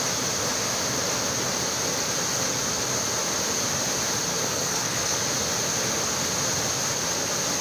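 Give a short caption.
Waterfall pouring down a rock face into a pool: a steady, unbroken rush of falling and splashing water.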